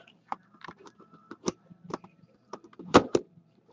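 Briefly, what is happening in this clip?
Hands opening a sealed hockey card box of Panini Prime and lifting out a foil-wrapped card pack: crinkling of wrapping with scattered rustles, taps and clicks.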